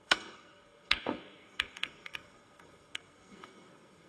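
Snooker cue tip striking the cue ball full-blooded off the cushion, then about a second later the cue ball cracking into the reds, the loudest click, followed by several lighter clicks of snooker balls knocking together as the reds scatter.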